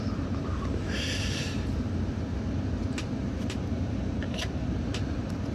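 Steady low room hum, with a short soft rustle about a second in and a few faint ticks later as a stack of glossy trading cards is handled and the top card moved aside.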